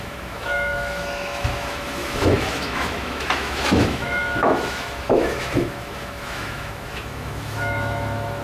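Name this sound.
wooden bed frame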